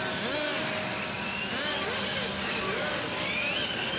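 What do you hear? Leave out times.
Electric 1/8-scale RC on-road car's brushless motor whining, its pitch rising and falling as the throttle is worked on and off through the corners.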